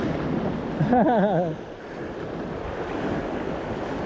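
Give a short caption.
Surf washing over the rocks with wind buffeting the microphone.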